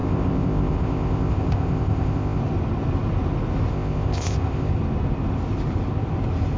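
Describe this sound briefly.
Steady engine and tyre noise of a car driving along a paved road, heard from inside the cabin.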